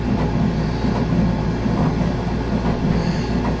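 A steady, low, machine-like background hum and rumble, with no distinct events.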